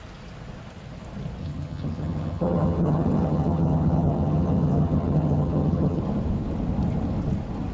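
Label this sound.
thunderstorm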